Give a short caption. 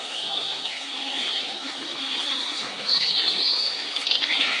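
Other birds chirping in the trees.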